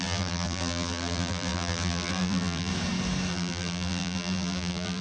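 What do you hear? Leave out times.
Two battery-powered push mowers, a Stihl and an EGO, running side by side and cutting grass.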